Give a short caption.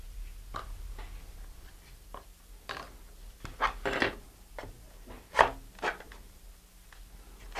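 Workbench handling noises: scattered light knocks, taps and scrapes as fiberglass rocket fins and body tube are handled and epoxy is worked with a wooden stick in a paper cup.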